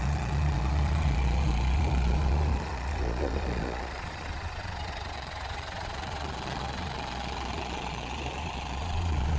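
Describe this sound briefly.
Massey Ferguson 255 tractor's diesel engine running steadily.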